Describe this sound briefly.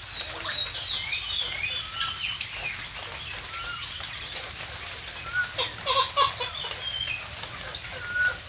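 Small birds chirping and calling throughout.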